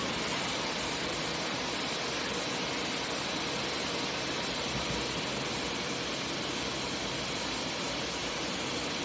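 Steady, loud machinery noise with a high constant whine from the hydraulic power driving the Boeing 747's landing gear, as a main gear swings down out of its bay.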